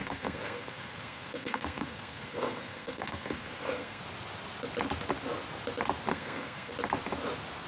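Computer keys being tapped in short quick bursts, a few clicks in each, about once a second: the web shop page being refreshed over and over while it loads.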